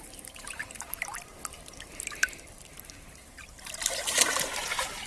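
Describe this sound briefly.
River water sloshing and trickling around a person wading chest-deep and handling floating plastic bottles.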